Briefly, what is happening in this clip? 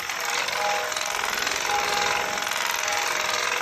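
Motorized spinning butterfly cat toy running, its small motor whirring steadily as the wire arm swings the butterfly round.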